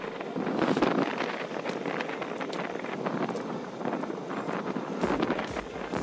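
Wind buffeting the microphone of a camera riding on a moving bicycle, with scattered clicks and rattles from the ride. A low rumble joins near the end.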